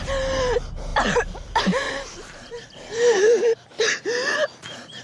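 A young woman coughing and gasping for breath in about five rough vocal bursts, as a choking casualty struggles to clear her airway.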